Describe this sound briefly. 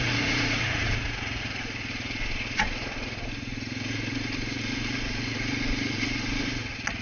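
Polaris Outlaw 525 ATV's KTM-built single-cylinder four-stroke engine running under varying throttle while riding, with a few sharp knocks along the way.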